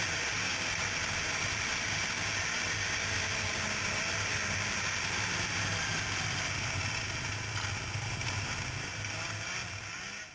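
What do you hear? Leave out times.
Two-stroke engine of a 2000 Ski-Doo Formula 500 snowmobile running at a steady cruise, with wind rushing past the helmet-mounted microphone.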